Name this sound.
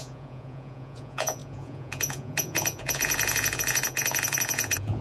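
mechanism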